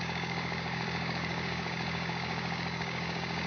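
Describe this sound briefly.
Drone X Pro quadcopter's motors and propellers whining steadily, picked up by its own onboard camera. The pitch wavers up and down a few times late on, with a sudden short break in the sound.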